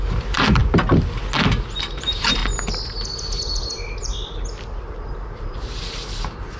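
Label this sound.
knocks, bird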